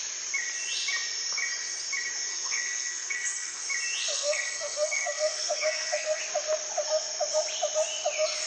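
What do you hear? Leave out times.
Forest ambience of birds and insects: a steady high insect drone with many bird calls over it, including trains of short repeated notes and falling whistles.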